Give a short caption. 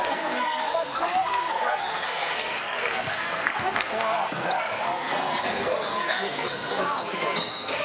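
Basketball game in a gym.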